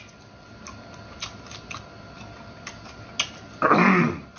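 Close-miked chewing of pork chop and peppers: sharp wet mouth clicks and lip smacks at uneven intervals, about two a second. About four seconds in comes a short, loud hummed moan of enjoyment.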